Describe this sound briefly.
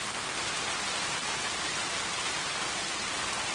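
Steady rain falling, an even hiss.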